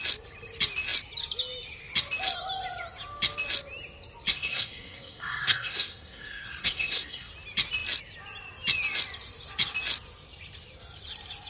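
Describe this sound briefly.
Birds chirping and whistling.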